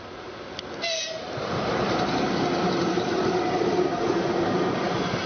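A VL15 freight electric locomotive hauling a freight train passes close by. It gives a short, shrill signal toot about half a second in, then the rumble of wheels and a steady hum build loud as it goes past.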